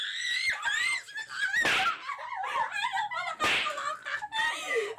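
Two women laughing hard with high-pitched shrieks and squeals, broken by two short noisy bursts about two and three and a half seconds in.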